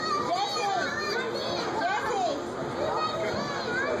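Young children's voices on a bouncing kiddie drop-tower ride: high calls and shrieks that rise and fall in pitch. The two loudest come about half a second and about two seconds in.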